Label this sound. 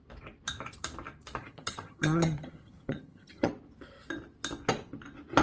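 cutlery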